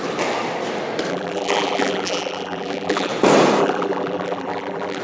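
Squash balls knocking on the walls and wooden floor of a squash court, each knock ringing in the hall, with one loud strike about three seconds in. Around one and a half seconds in come a few short shoe squeaks on the wooden floor.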